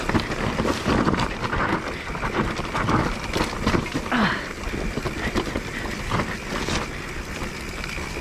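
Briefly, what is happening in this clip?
Mountain bike rolling fast down a rough dirt and stone trail: tyres crunching over loose ground and the bike clattering over bumps, with wind buffeting the camera microphone.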